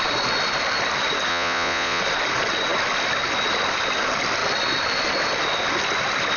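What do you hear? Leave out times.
Night-time insect chorus.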